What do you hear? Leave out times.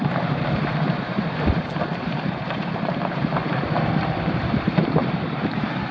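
A 2016 Chevrolet Silverado 2500HD's 6.0 L gas V8 idles steadily. Wind buffets the microphone.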